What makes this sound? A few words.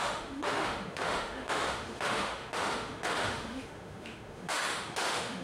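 hand claps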